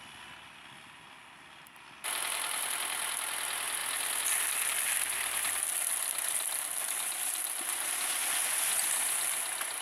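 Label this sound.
tractor engine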